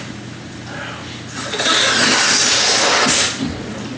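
Air hissing out of the neck of a pink rubber balloon as it is let down to make a wind, a steady breathy rush for about two seconds starting about one and a half seconds in, followed by a short, sharper gust near the end.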